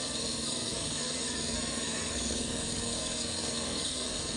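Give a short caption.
Diesel concrete and asphalt cutter running steadily, a dense even engine noise with a strong hiss over it.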